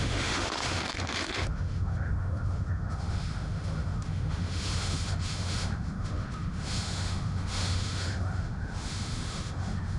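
Plastic bait package crinkling and rustling in the hands for about the first second and a half, then mostly a steady low rumble of wind on the microphone while the soft plastic bait is rigged onto the hook.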